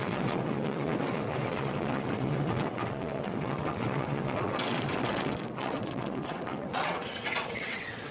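Intamin bobsled coaster car running through its trough: a steady rumble and rattle of the wheels and car, with a few sharp knocks and clatters from about five seconds in.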